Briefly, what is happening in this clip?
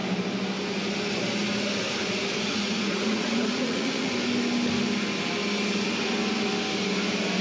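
Steady, loud drone of dairy machinery, a constant low hum with hiss over it.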